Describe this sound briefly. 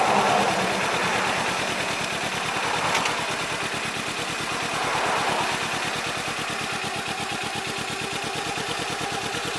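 Kawasaki Ninja 300's parallel-twin engine under way, heard with wind and road noise from a tank-mounted camera.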